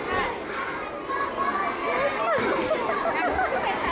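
Several young children's high voices chattering and calling out over one another, with background voice babble.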